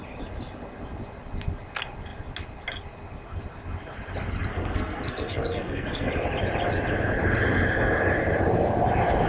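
A few small sharp clicks as a glass hot-sauce bottle's cap and plastic neck insert are worked open by hand. Then a broad outdoor background noise swells steadily through the second half, growing louder to the end.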